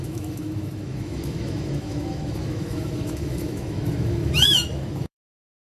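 Indian ringneck parrot giving one short, sharp screech near the end, over a low steady background hum; the sound cuts off suddenly just after.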